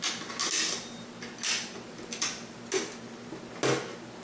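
Latches on the back of a Nauticam NA-7D underwater camera housing being snapped shut: a run of sharp clicks, about six, irregularly spaced.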